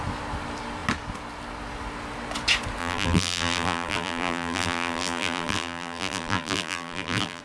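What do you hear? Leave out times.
Basketball play on an outdoor concrete court: a string of sharp, irregular thuds from the ball bouncing and from sneakers stepping, with a few short scuffs.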